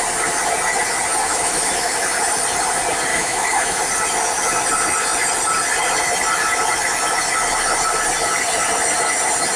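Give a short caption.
Craft heat gun running steadily, its fan blowing hot air onto black embossing powder to melt it over a stamped image.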